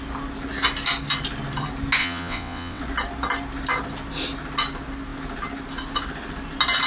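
Spoon and fork clinking and scraping against a bowl while eating: a run of short sharp clicks, then a longer noisier burst near the end.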